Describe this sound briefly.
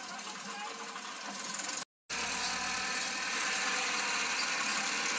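Farm tractor's diesel engine running steadily under load as it drags a rear levelling blade through wet soil. It grows louder as the tractor passes close.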